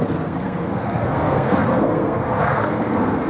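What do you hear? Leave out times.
A USAF Thunderbirds F-16 Fighting Falcon's jet engine roars steadily at takeoff power as the jet climbs steeply away.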